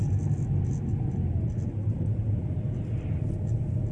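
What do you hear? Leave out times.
Car being driven on the road.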